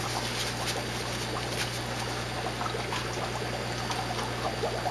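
Upflow algae scrubber running on an aquarium: air bubbles rising through it and water trickling and splashing back into the tank, with small pops scattered throughout over a steady low hum.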